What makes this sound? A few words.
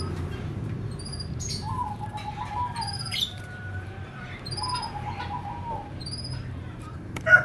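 bird wings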